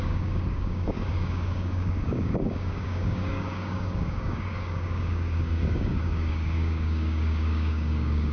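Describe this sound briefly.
Ventrac 4500Z compact tractor's engine running steadily while driving its KX480 front snowblower.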